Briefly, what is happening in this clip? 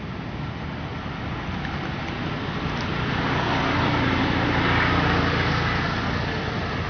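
A road vehicle passing by.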